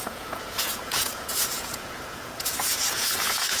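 Paper record sleeve and paper insert rustling as they are handled, in several short crinkles and soft taps, more of them near the end.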